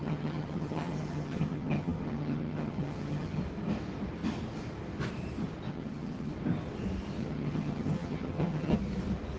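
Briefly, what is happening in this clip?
Taiwan Railways Fu-Hsing passenger train heard from inside a coach: steady rumble of wheels running on the rails.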